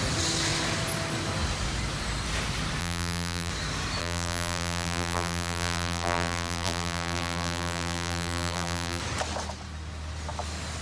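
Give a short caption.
Loud, steady sawmill machinery noise from a chain transfer conveyor carrying sawn cottonwood boards, with frequent knocks and clatter of the boards on the chains.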